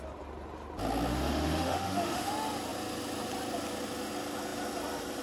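Tractor diesel engines revving up and running hard under load as two tractors chained back to back pull against each other in a tug-of-war. About a second in, the sound changes abruptly to the loud, rising engine note, with voices from the crowd over it.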